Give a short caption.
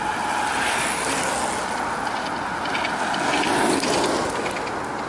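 A recumbent trike passing close by on tarmac.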